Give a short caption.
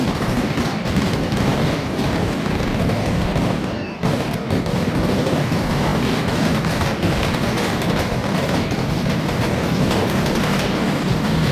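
Mascletà: a continuous, very loud barrage of masclets (heavy firecrackers strung on overhead lines) exploding in rapid succession.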